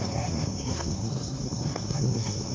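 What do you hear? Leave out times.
Crickets singing in a steady, unbroken high-pitched chorus, with footsteps on the paved road underneath.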